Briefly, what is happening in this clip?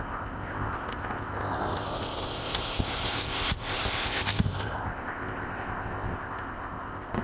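A steady rushing noise.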